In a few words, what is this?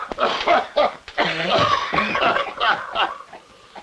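coughing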